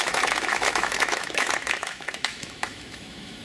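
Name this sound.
crowd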